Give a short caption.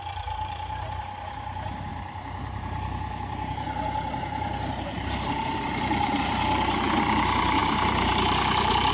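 Eicher 485 tractor's diesel engine running steadily under load while it drives a rotavator through the soil.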